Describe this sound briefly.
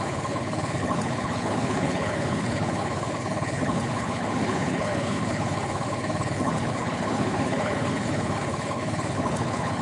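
A motor vehicle's engine running steadily while it travels along, a constant hum with no changes in speed.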